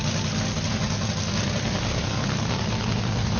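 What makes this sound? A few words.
drag racing engine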